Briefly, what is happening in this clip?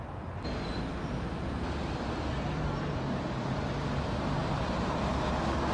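Outdoor road-traffic noise, a steady rumble and hiss that grows gradually louder as a vehicle draws near.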